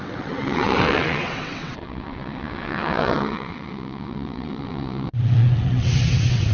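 Road traffic: two vehicles pass close by, each swelling and fading as it goes past. In the last couple of seconds a truck engine hums steadily.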